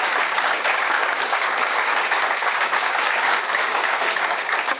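Audience applauding: many hands clapping together in a steady, dense patter that starts at once and eases a little near the end.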